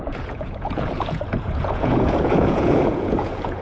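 Small waves lapping and splashing against a kayak's hull, with many small ticks of water and wind on the microphone; the splashing swells louder about two seconds in.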